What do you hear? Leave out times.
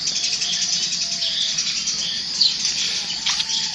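Outdoor ambience of a steady, high insect drone.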